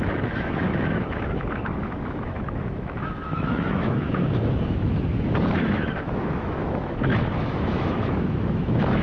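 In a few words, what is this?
wind noise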